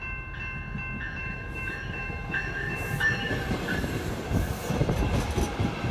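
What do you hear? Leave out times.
RTD A Line electric commuter train passing close by.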